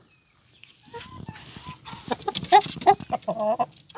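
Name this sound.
chicken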